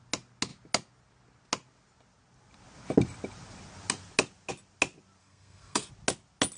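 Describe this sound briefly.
Hammer striking a copper pipe reducer slid onto a screwdriver shank used as a mandrel.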